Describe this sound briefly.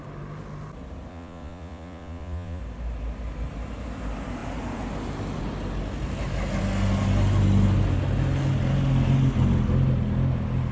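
Modern BMW-era MINI cars driving slowly past one after another, each engine and tyre sound swelling as the car nears and fading as it goes.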